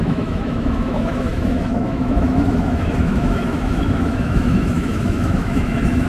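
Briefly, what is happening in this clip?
Electric passenger trains standing at station platforms.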